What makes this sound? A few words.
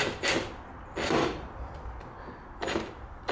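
power drill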